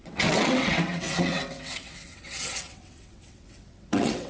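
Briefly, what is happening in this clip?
Chef de Cuisine 7.2-quart air fryer basket being pulled out of its housing and handled, with the plastic scraping and the cardboard packing insert inside it rubbing.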